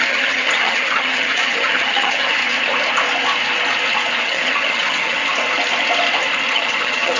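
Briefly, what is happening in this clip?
Test flush of a toilet fitted with a new Fluidmaster Performax flush valve repair kit.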